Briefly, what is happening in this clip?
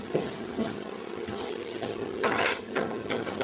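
A house door being opened to go outside: a run of handling clicks, latch knocks and bumps.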